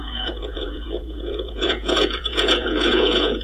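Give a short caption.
A car crash heard from inside the vehicle: repeated bangs and crunches with scraping and rattling of the body and loose debris.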